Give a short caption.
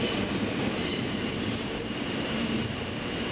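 NYC subway R160A car heard from inside, running at speed through a tunnel with a steady rumble and clatter of wheels on rail.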